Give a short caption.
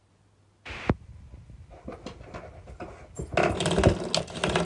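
Spring door stop being batted by a puppy's paw, springing back with a rattling boing.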